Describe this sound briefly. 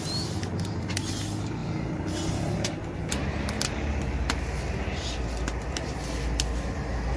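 Wood fire under a stone bread griddle crackling, with scattered sharp pops at irregular intervals over a steady low rumble.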